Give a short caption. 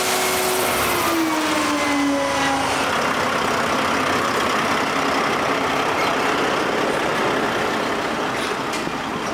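Dump truck's diesel engine running steadily while the raised bed tips a load of gravel road base out the back, with the hiss of gravel sliding out.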